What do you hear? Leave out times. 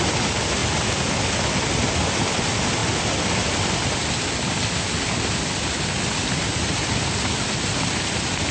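Stream water rushing close to the microphone.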